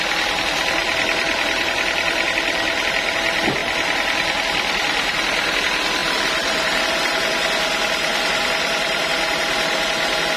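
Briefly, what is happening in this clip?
Homemade band sawmill running steadily with its blade idling, not cutting: an even mechanical drone with a few held whining tones.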